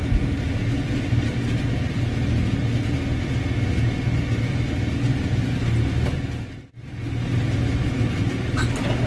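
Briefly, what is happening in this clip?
Steady low mechanical rumbling hum.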